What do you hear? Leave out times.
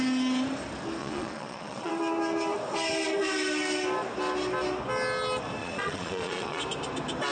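Passing trucks and cars honking.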